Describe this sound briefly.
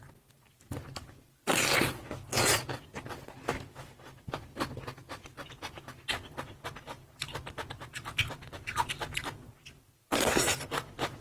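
Close-miked eating of spicy-sauced sausages: chewing and wet mouth sounds come in bursts, with scrapes and clicks of a metal knife and tongs on the plate.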